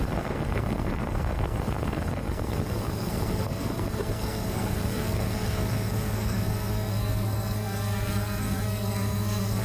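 DJI Phantom quadcopter's electric motors and propellers humming steadily in flight, picked up by its on-board camera with wind rushing over the microphone. The hum's steady pitch comes through more clearly from about three seconds in as the wind noise eases.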